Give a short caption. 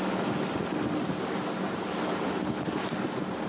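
Steady hum of a motorboat engine under wind buffeting the microphone and the wash of open water.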